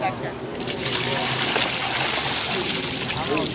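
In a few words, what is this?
pouring water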